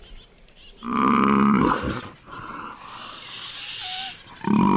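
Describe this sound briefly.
Lions and a Cape buffalo at a kill.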